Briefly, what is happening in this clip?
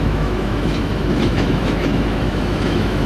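Diesel passenger train running through a station, its engine droning steadily while the wheels click over rail joints.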